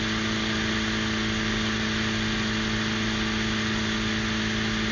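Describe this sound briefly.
Biplane's piston engine and propeller droning at a steady, unchanging pitch in level cruise, with slipstream wind rushing over the wing-mounted microphone.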